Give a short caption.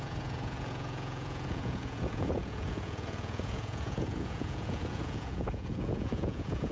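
Small Honda motorbike engine running as it rides along at a steady, unhurried pace, with wind buffeting the microphone.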